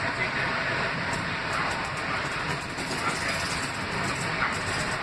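An R160B subway car running at speed, heard from inside the car: steady rumble and rail noise of the train in motion.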